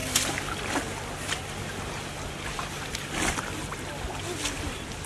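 Water splashing and sloshing as men haul a wet fishing net by hand through the shallows, with a few sharper splashes, over a steady low hum and faint voices.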